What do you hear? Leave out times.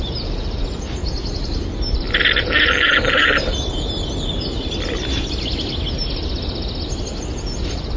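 Llamas calling.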